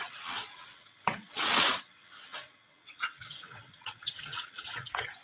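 Water from a kitchen tap gushing in a short burst about one and a half seconds in, then scattered drips and small splashes in a stainless steel sink as raw chicken pieces are rinsed in a plastic bowl.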